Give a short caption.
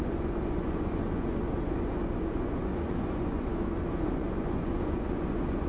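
2001 Nova Bus RTS transit bus with a Detroit Diesel Series 50 four-cylinder diesel and ZF transmission, heard from inside while under way: a loud, steady engine drone with a held tone.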